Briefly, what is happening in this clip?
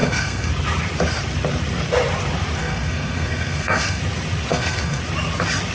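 Cleaver slicing tomato on a wooden chopping board: irregular knocks of the blade striking the board with softer cutting sounds between.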